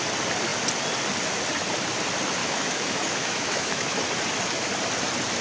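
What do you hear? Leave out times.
Shallow stream running over rocks: a steady, even rush of flowing water.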